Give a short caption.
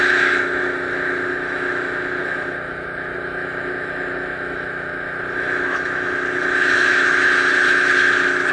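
Pressure washer running with a steady tone while its zero-tip straight stream blasts into dirt and mud, cutting a trench.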